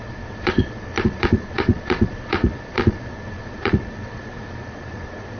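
Keystrokes on a computer keyboard: a quick run of a dozen or so clicks, many in close pairs, stopping about four seconds in.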